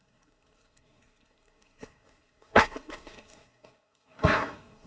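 Hockey trading cards being handled and shuffled through by hand. A sharp snap of a card comes about two and a half seconds in, followed by a few light clicks, then a short swish near the end.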